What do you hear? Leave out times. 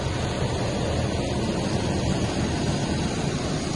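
Automatic car wash water jets spraying onto a car's windshield and body, heard from inside the cabin as a steady rushing hiss over a low hum.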